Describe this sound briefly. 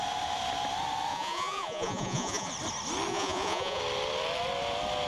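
FPV quadcopter's electric motors and propellers whining in flight.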